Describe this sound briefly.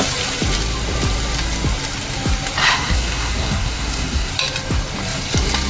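Sliced onions sizzling in hot oil in a nonstick frying pan, a steady hiss, with scattered knocks and scrapes of a wooden spoon stirring them.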